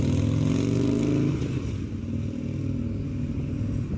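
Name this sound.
motorcycle exhaust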